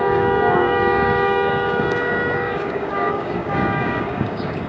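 Horn of the ZCU-30 diesel locomotive blowing one long blast, then two short toots about three seconds in, over the low rumble of the approaching train.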